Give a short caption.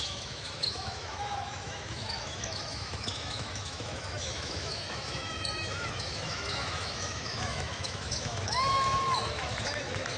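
Basketball being dribbled on a sport-tile court during a game in a large hall.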